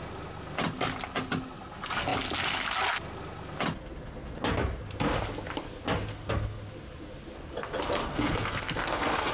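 Car tyre rolling over full aluminium Coca-Cola cans, crushing them with a run of sharp cracks and pops. Twice there is a longer hissing spray of fizzy soda as cans burst.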